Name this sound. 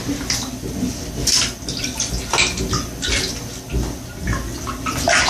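bathtub water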